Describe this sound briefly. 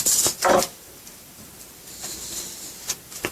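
Small parts handled by hand at a scroll saw: a thin steel blade being worked against its lower blade clamp.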